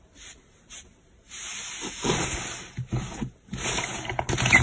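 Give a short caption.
Hands squishing and poking slime: a dense run of crackling, squelching squishes.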